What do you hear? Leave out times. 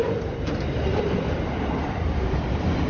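Freight train wagons rolling past at close range: a steady heavy rumble and clatter of steel wheels on the rails, with a few brief sharp metallic sounds now and then.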